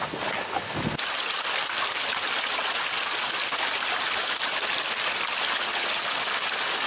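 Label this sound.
outdoor ambience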